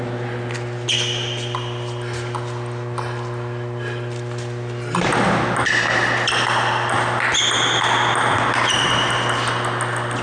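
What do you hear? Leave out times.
Table tennis ball being played.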